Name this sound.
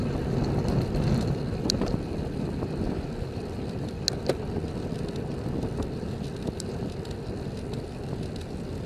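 wind noise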